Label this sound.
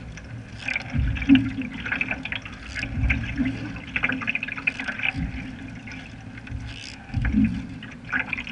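canoe paddle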